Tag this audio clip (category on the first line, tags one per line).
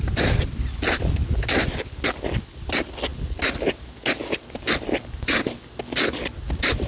Sound effects > Human sounds and actions
Phone-recording
crunchy
crunch
foley
footsteps